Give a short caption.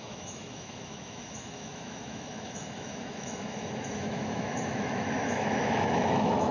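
A vehicle passing by.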